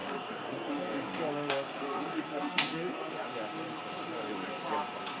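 Automated library storage crane running, its motors giving a steady whine of several tones as its shuttle draws a metal book bin out of the rack onto the platform. Two sharp knocks about one and a half and two and a half seconds in, the second the louder.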